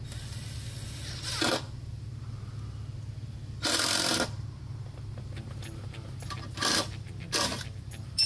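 Cordless drill-driver driving 6-inch screws through a 4x4 porch post into the framing, in four short bursts, the second the longest at about half a second, with a sharp click near the end. A steady low hum runs underneath.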